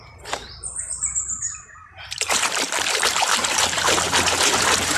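Hand swishing a toy truck through a plastic tub of foamy, muddy wash water, with dense, rapid splashing and sloshing from about two seconds in.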